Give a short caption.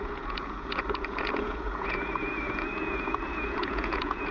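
Steady rushing wind noise on the microphone with a low rumble, as when moving outdoors.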